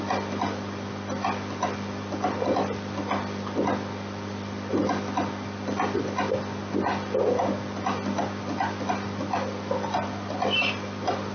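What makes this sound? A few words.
mouse click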